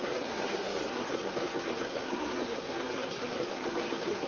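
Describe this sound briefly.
Benchtop belt sander running steadily and loudly, with a walnut frame piece held against the 220-grit belt to sand protruding maple plugs flush. A steady motor hum sits under the sanding noise.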